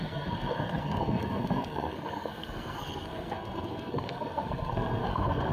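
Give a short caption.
Scuba regulator exhaust bubbles heard underwater through the camera housing.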